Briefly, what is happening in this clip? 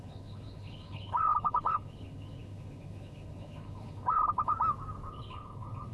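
Zebra dove cooing.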